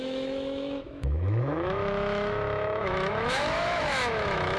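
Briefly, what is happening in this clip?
Nissan GT-R R35's twin-turbo 3.8-litre V6 through a full titanium Armytrix exhaust, revving hard in a series of runs. The pitch climbs in long pulls as the car accelerates away, and in several sharp rev blips it rises and falls quickly.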